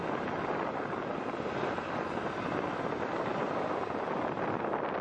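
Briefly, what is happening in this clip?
Steady noise inside the driver's cab of a moving coach: the running engine mixed with road and wind noise, with wind buffeting the microphone.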